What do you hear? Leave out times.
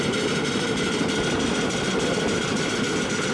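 Ride-on miniature live steam locomotive running along its track, heard from on board: a steady rumble and clatter of the wheels on the rails.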